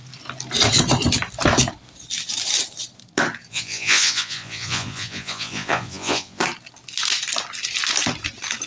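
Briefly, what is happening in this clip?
Blocks of dyed gym chalk squeezed and crushed by hand, crunching and crumbling into powder in an irregular run of crackles.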